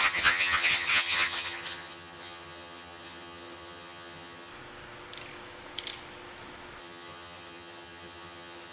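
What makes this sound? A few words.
spray can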